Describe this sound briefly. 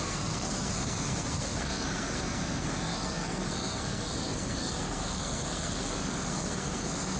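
Aircraft engine noise from a military air base, over a steady outdoor background hum.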